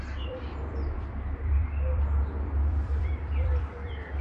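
Birds singing: scattered short high chirps from small birds, with repeated low cooing notes, over a steady low hum.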